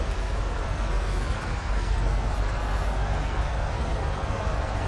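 Steady wind noise rumbling on the microphone of a head-mounted GoPro.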